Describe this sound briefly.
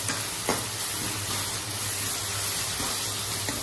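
Sliced onions sizzling in hot oil in an iron kadai while a metal spoon stirs them, scraping and knocking against the pan at irregular moments.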